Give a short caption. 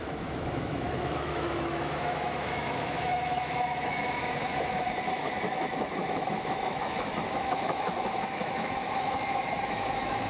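Two HST (InterCity 125) trains with MTU-engined Class 43 diesel power cars passing one after the other. There is a steady engine drone with a high whine over it and wheels clattering on the rails.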